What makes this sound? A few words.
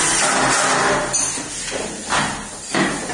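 drill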